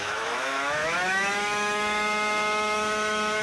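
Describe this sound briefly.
Twin-cylinder 188 cc racing scooter engine running on a roller dyno.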